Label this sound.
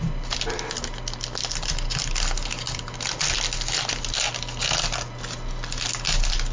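card pack wrapper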